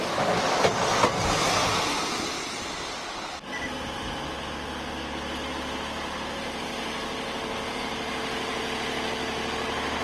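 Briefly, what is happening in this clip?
A Class 153 diesel railcar running along the platform, its wheels clicking and knocking over the rails.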